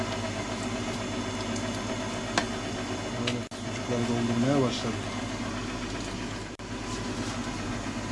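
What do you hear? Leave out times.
Electric meat grinder's motor running steadily with a low hum as it auger-feeds a stiff, spiced sucuk mix through the stuffing tube into a sausage casing.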